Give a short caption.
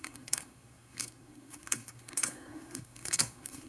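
Lock pick working the pins of a 6-pin ERA euro cylinder: many light, irregular clicks and scrapes of the steel pick against the pins, with the plug held in a false set.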